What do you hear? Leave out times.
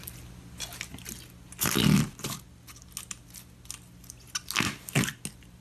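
Glossy red slime being handled and pressed into a glass jar by hand, with wet, sticky squelching.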